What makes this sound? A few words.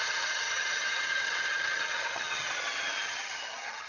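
circular saw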